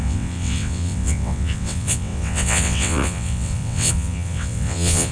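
A child chewing blackberries close to the microphone: scattered wet mouth clicks and smacks, sharpest about two seconds in and again near the end, over a steady low hum.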